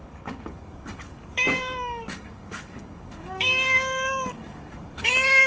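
Tabby-and-white cat meowing three times, the first call short and falling at its end, the next two longer. Faint clicking before the first meow.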